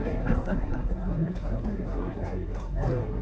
Busy Cafe, Ledbury, Herefordshire, UK - Busy Cafe
Lunch time in a busy cafe. It is warm and we are eating outside in the courtyard.
MixPre 6 II with 2 x Sennheiser MKH 8020s. My home made windjammer is mistaken for a dog under the table, the third time this has happened.
15 October 2021, 12:19